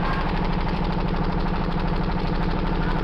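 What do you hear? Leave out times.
Engine of an irrigation tubewell pump running loud and steady with a rapid, even beat, while water gushes from the outlet pipe into the tank.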